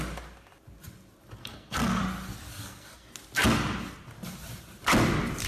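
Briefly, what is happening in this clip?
A cardboard bike shipping box being cut open and handled.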